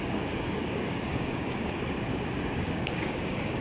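Steady rush of a flooded river's fast current, with a single click about three seconds in.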